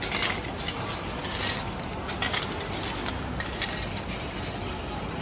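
Busy seafood-market din: a steady background hum of activity with scattered clatter and knocks from handling.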